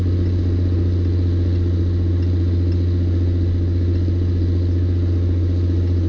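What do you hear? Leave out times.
Caterpillar 3406 diesel of a Peterbilt 359 tractor unit pulling a heavy load, a steady low drone with no gear changes, heard from the steam engine riding on its trailer.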